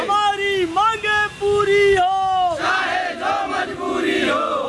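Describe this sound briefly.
A crowd of protesters shouting slogans together, loud short phrases following one after another.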